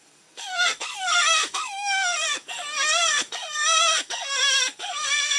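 Predator call playing a run of high, wailing distress cries to lure coyotes: the cries start just under half a second in and repeat about once a second, each wavering and then sliding down in pitch at its end.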